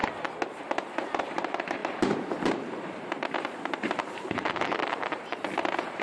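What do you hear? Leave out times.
Fireworks display: a rapid, near-continuous run of bangs and crackling as shells burst one after another.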